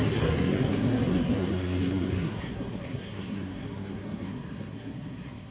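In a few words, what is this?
vehicle engine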